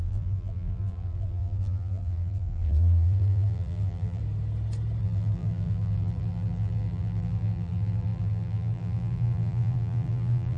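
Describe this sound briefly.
A classic Ford Mustang's engine heard from inside the cabin: it idles low.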